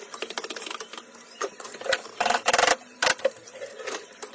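Metal skimmer clinking and scraping against a wok and a steel plate as pieces of battered chicken are lifted out of hot oil, among quick crackling ticks. The loudest clatter comes about two and a half to three seconds in.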